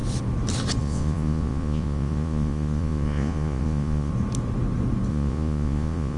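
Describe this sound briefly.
Steady low hum of background noise, with a faint steady high tone. Several faint clicks as pliers grip and bend thin wire.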